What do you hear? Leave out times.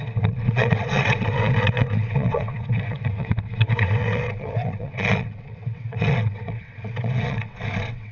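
Water rushing and slapping along the hull of a Mercury class sailboat under sail, with wind rumbling on the microphone. It is louder and choppier.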